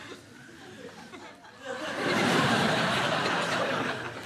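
Studio audience laughing, swelling up about two seconds in and dying away toward the end.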